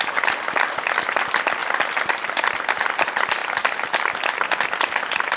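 A crowd applauding, with many hand claps overlapping into a dense, continuous sound.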